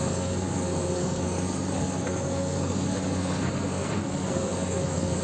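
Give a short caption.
Huina 1594 RC excavator's electric motors and gearboxes whirring steadily as it digs and moves, with a constant high-pitched whine over a low drone and a few faint clicks.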